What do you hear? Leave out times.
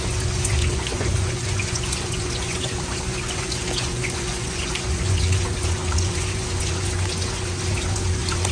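Steady rain falling, with scattered drops tapping and running water, over a low rumble and a faint steady hum.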